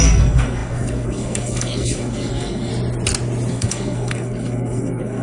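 A few scattered computer keyboard key presses, sharp single clicks, as two numbers are typed in at a program's prompt, over a steady low hum.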